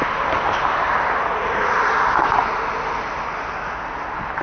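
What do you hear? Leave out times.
Steady outdoor rumble of distant traffic and rail-yard activity, with wind on the microphone.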